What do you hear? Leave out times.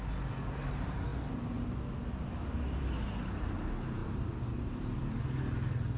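Busy street traffic: motor vehicles passing one after another over a steady engine rumble.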